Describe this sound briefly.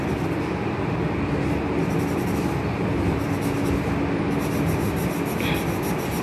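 Pencil scratching across sketchbook paper in repeated shading strokes.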